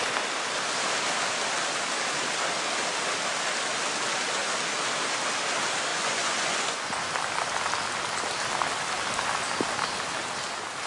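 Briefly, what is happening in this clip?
Steady rain falling on dense rainforest foliage.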